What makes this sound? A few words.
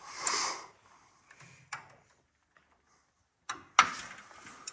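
wrench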